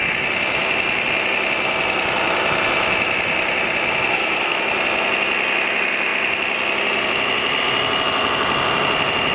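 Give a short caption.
Radio-controlled model truck running, with a steady high motor whine whose pitch shifts slightly a few times.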